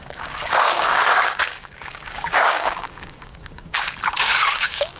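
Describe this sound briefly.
Water sloshing and splashing as hands stir and rinse river clams in a wicker basket dipped in a river.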